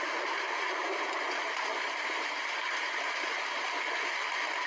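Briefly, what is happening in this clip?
Steady rainfall.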